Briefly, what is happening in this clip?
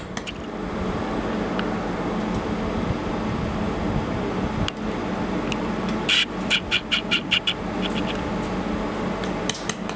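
Thin sheet-metal lattice parts being handled, clinking and tapping against each other with short metallic rings in several clusters, over a steady machine hum.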